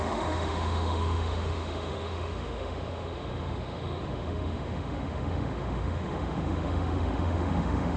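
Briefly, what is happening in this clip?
JR West KiHa 47 diesel railcar pulling out of the station: a low diesel rumble that grows gradually louder as the cars move off past the platform.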